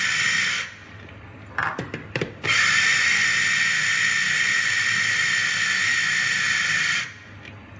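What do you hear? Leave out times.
Electric mini food chopper with a glass bowl and a hand-pressed motor top, chopping a chicken mince kofta mixture.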